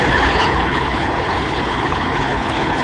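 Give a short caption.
Distant diesel locomotive running steadily as it approaches along the line, a low even rumble.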